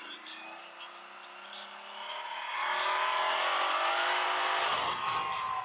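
CFMOTO CForce 1000 ATV's V-twin engine, fitted with an aftermarket exhaust, climbing in pitch and getting louder as the quad accelerates from about two seconds in. The engine falls away suddenly about four and a half seconds in.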